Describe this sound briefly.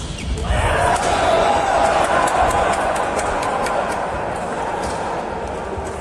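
Indoor volleyball rally: sharp thuds of the ball being struck, under shouting from spectators and players that echoes in a large sports hall.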